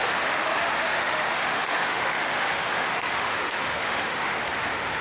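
A large crowd in a big hall making a dense, even wash of noise that slowly dies down, with a few short sharp sounds standing out now and then.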